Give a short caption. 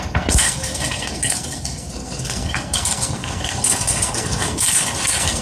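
Wire shopping cart being pushed over a hard store floor, its wheels and basket rattling steadily, with a few sharp knocks.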